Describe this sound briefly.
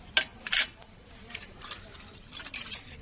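Small metal hand tools clinking on the valve gear of a Maruti Suzuki Alto engine as a rocker arm tappet adjuster is set with a ring spanner, screwdriver and feeler gauge.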